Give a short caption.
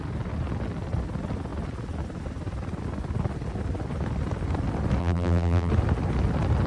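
Airbus AS350 single-engine helicopter heard from the cabin in flight: steady, dense rotor and turbine noise.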